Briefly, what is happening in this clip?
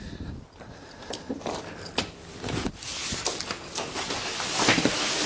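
Handling noise of someone getting through a boat's canvas cockpit cover and climbing aboard: scattered clicks and knocks.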